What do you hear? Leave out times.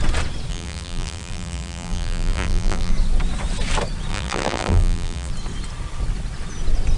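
Fishing keepnet being lifted and emptied into a landing net: three short splashy swishes of water streaming off the mesh, over a steady wind rumble, with faint birdsong.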